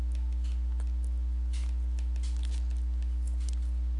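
Steady low electrical hum with faint, irregular light ticks and scratches from a stylus writing on a tablet screen.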